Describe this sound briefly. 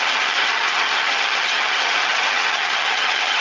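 Heavy machinery engines running steadily, with a faint whine in the noise; the sound changes abruptly several times between shots.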